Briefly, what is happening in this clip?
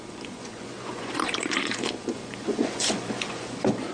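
Drink cans being handled.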